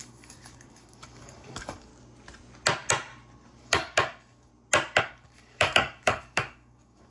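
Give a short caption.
Trading cards being handled: faint scuffing.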